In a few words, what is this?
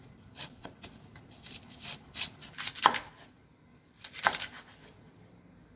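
knife chopping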